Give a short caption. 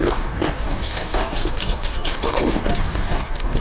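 Close-miked biting and chewing of sauced pig skin: irregular wet mouth sounds and clicks, with a few louder bites spread through.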